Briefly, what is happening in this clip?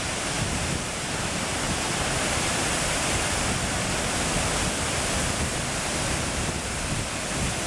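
Gullfoss waterfall: a large volume of water plunging into its gorge, heard close up as a loud, steady rushing roar of white water.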